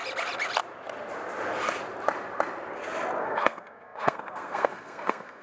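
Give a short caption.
Airsoft guns firing.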